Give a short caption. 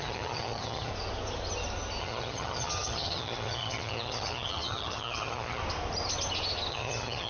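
Wetland field recording.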